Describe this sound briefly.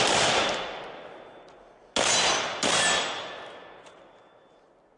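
About ten gunshots fired in uneven groups: two.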